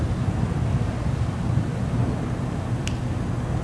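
Steady low background hum and hiss, with a single faint click about three seconds in.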